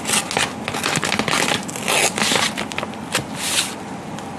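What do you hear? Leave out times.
Stickers being peeled off a glossy sticker sheet, with the sheet's backing paper crinkling as it bends; irregular rasping peels and sharp crackling clicks, some louder than others.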